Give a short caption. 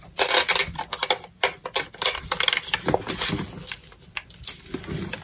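Metal M42-to-Canon EF lens adapter being handled and fitted onto a Canon EOS camera's lens mount.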